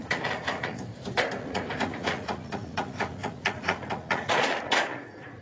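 Hammer blows on steel plate, a quick run of about four sharp strikes a second, each ringing briefly, stopping near the end.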